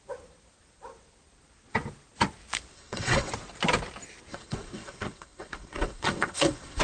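Two short animal cries in the first second or so, then from about two seconds in a run of knocks and bumps from the camera being handled inside a car, the loudest near the end.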